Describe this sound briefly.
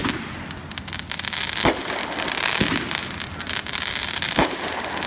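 A 16-shot 'Road Rage' consumer firework cake firing shot after shot.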